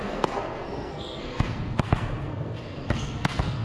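Indoor volleyball play: about six or seven sharp knocks of the ball being struck and of feet hitting the court, with a few short squeaks of shoes on the gym floor over a low rumble of movement.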